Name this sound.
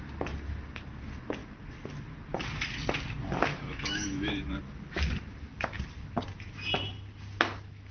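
footsteps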